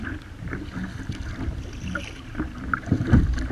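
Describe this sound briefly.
Paddle strokes splashing and water slapping against the hull of a Wilderness Systems Ride 135 sit-on-top fishing kayak moving through choppy water. Wind rumbles on the microphone in a few stronger gusts.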